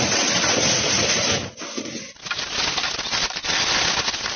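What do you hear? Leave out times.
A sponge scrubbing a wet plastic vegetable basket.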